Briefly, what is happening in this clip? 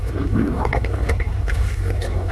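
Scattered light clicks and knocks over a faint trickle of water.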